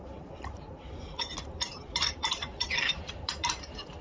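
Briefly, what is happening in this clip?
Metal spoon clinking against a ceramic bowl as porridge is spooned out, in irregular clusters of light clinks.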